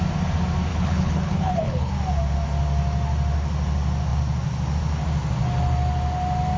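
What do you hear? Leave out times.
City bus's diesel engine and drivetrain running under way, heard inside the passenger cabin: a steady low rumble whose pitch shifts as the bus pulls.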